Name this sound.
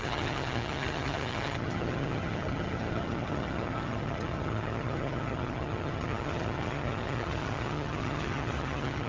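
traffic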